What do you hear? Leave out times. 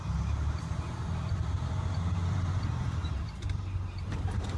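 Navistar DT466E diesel engine of an IC CE300 school bus heard from the driver's seat, pulling away and accelerating.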